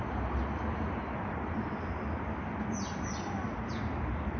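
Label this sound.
bird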